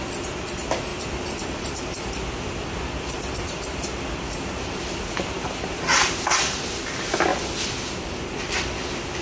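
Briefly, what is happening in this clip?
Grooming scissors snipping through a Pomeranian's fur in quick runs of short, crisp cuts, over a steady low hum.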